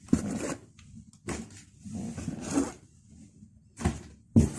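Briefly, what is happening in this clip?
Packaging from a grocery and household delivery being handled and opened: irregular bursts of rustling and crinkling, with a few sharp knocks.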